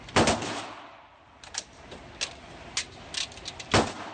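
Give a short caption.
A fully automatic AR-style rifle firing short bursts at an indoor range, each burst echoing off the range walls.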